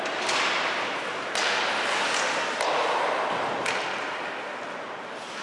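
Ice hockey game sounds: a steady noisy wash of play with several sharp stick-and-puck clacks, the loudest about one and a half and four seconds in.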